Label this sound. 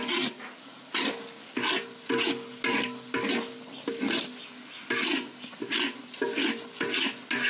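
stirring pot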